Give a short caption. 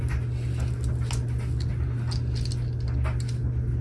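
Scattered small clicks and clinks from a hand lug-crimping tool, a copper cable lug and heavy red battery cable being handled.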